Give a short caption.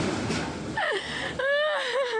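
A woman wailing and sobbing hysterically in long, high cries whose pitch wavers and falls, about three of them with short breaks between, over steady background noise.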